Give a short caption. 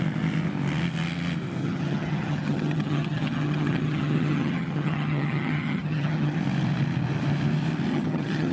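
Several sport quad bikes (ATVs) racing on a dirt track, their engines revving up and down so the pitch keeps rising and falling.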